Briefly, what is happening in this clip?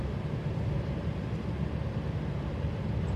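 Steady low rumble inside a Sydney Trains V set double-deck electric intercity carriage running along the line.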